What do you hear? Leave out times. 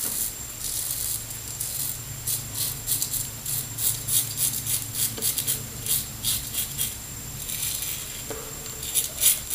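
Fatip Testina Gentile open-comb safety razor with a Voskhod double-edge blade scraping through lathered stubble on the neck and cheek: quiet rasping strokes, one after another.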